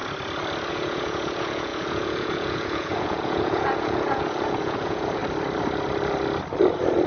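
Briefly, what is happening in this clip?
Motorcycle engine running while riding, with wind rushing over the microphone.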